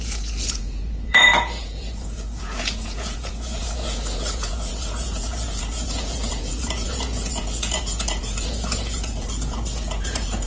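Wire whisk beating thick chickpea-flour (besan) batter in a glass bowl: rapid small clicks and scrapes of the wires against the glass. About a second in there is one sharp clink of metal on glass with a short ring.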